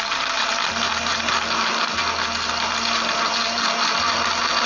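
Countertop electric blender running steadily at full speed, its blades churning coffee, water and ice, with a steady motor hum under the loud whirring.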